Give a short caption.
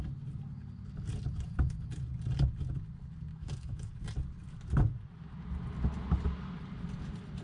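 Domestic white rabbits shuffling about and nibbling a cabbage leaf in a glass enclosure: irregular soft clicks and knocks, some sharp, over a low steady hum.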